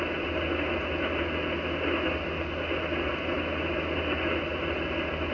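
Steady hiss of 40-metre band static from an Icom IC-756PRO receiver tuned to lower sideband, cut off above about 3 kHz, over a steady low hum.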